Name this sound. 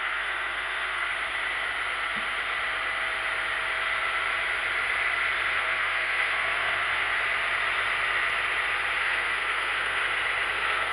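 track mowing machine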